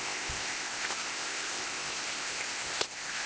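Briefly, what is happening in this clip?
Steady loud rushing noise with low buffeting that comes and goes, under a faint steady hum, broken by a few sharp clicks.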